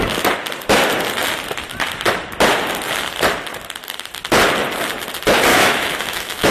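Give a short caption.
Royal Fireworks 'Gate of Heaven 3' consumer fireworks cake firing shot after shot in quick succession, the sharp bangs over a continuous noisy rush.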